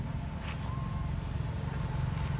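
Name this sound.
footsteps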